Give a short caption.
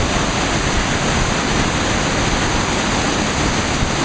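A creek in flood: fast, churning floodwater rushing in a steady, unbroken wash of noise.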